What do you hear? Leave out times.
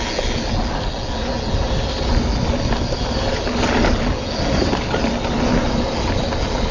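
Mountain bike riding down a rough dirt trail: a steady rumble of wind on the microphone and tyres over the ground, with scattered knocks from bumps.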